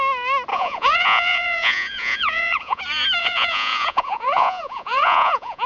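An infant crying: a string of high-pitched wails, each bending up and down in pitch, following one after another with brief catches of breath between them.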